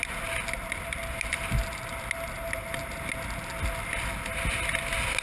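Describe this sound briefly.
Airflow rushing over a skydiver's camera during a parachute descent in rain, with many irregular sharp ticks of raindrops striking the camera.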